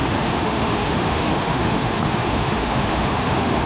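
River water running over rocks in shallow rapids: a steady, even rush.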